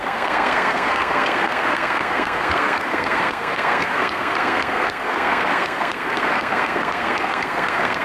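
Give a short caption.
Audience applauding, a steady sustained clapping of many hands.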